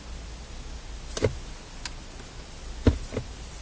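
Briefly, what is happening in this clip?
About ten light, irregular clicks and taps as the touchscreen of an Android car head unit is operated, over a faint steady low hum.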